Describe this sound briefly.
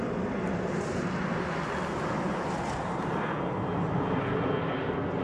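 Airbus A320-214's two CFM56-5B turbofan engines running at climb power as the jet climbs away overhead in a go-around: steady jet engine noise.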